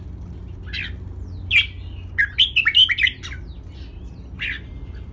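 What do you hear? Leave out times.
Red-whiskered bulbuls singing.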